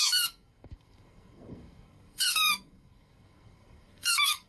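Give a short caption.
Squeaky dog toy squeezed repeatedly.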